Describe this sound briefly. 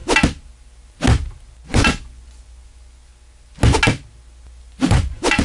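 Foley blows for a zombie beating: a shovel striking a punching bag wrapped in a jacket, with pieces of wood on it standing in for a skull. About ten heavy thuds with a hard edge, some in quick pairs, spaced unevenly, over a faint low hum.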